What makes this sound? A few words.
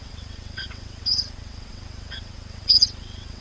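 bird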